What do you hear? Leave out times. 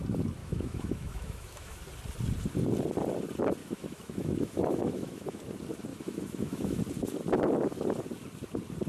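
Wind buffeting the microphone in uneven gusts, a low rumble that rises and falls throughout.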